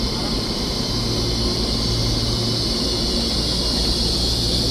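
Steady hum and high hiss of an EMU3000 electric multiple unit standing at the platform, its onboard equipment running.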